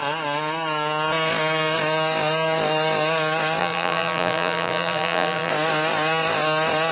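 Boston Dynamics BigDog robot's two-stroke engine driving its hydraulic pump while walking, a steady drone whose pitch wavers slightly.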